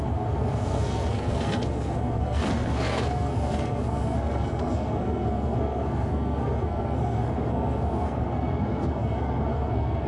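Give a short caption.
Caterpillar C9 ACERT diesel engine of a Neoplan AN459 articulated bus, heard from inside the bus, running steadily with a few brief hisses.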